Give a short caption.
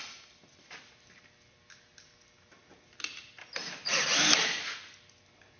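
Cordless drill driving metal screws into the steel end panel of a gas forge in several short bursts.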